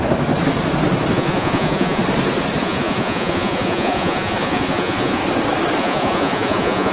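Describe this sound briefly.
Passenger coaches of a steam-hauled train rolling past on a curve: steady rumble and clatter of wheels on rail, with a faint thin high squeal from the wheels on the curve.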